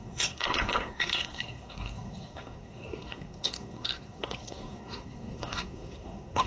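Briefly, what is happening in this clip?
Close-miked chewing of meat from ribs and oxtails.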